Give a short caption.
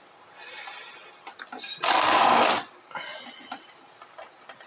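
Handling noises at a soldering bench.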